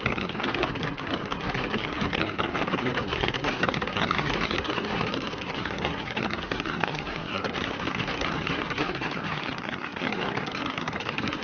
Soundscapes > Nature
Sound of rain and hail from inside a parked minivan. Zoom H4N Silver Jack, Colorado